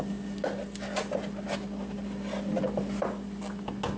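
A scoop knocking and scraping against containers as a dry baking ingredient is scooped into a mixing bowl: irregular clicks and scrapes, with one sharper knock about three seconds in.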